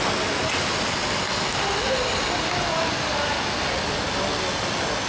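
Steady street traffic noise, cars passing, with faint voices of people nearby.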